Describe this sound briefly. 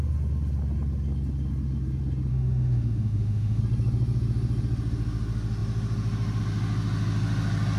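LS V8 in a 1949 Chevy 3100 pickup running at idle through its exhaust.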